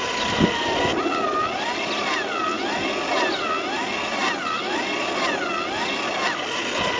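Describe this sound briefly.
Small electric wheel motors of a Thymio II robot whining as they drive a cardboard kayak model's paddles.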